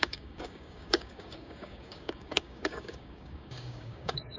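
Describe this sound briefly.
Hands handling a plastic radio-controlled model tank: scattered sharp clicks and rattles of plastic parts.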